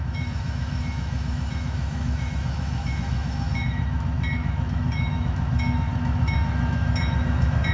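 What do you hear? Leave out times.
Norfolk Southern GE AC44C6M diesel-electric freight locomotives approaching and passing close by while holding a long train back on a downgrade, their engine rumble growing steadily louder as they draw alongside.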